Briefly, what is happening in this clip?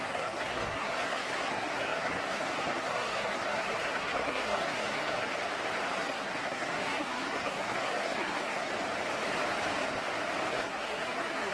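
Steady rushing noise of a Plasser & Theurer track-maintenance train at work.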